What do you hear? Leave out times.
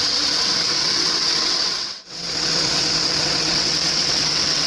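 Band sawmill blade running and sawing through a trembesi (rain tree) log: a steady high whine over a low motor hum.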